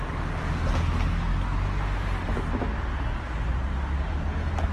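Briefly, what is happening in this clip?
Road traffic on a busy city street.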